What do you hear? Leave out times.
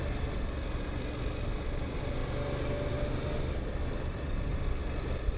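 Suzuki GSX-8S's 776 cc parallel-twin engine running as the motorcycle is ridden during its break-in, the engine note rising and falling a little with the throttle. A steady rush of wind and road noise sits under it.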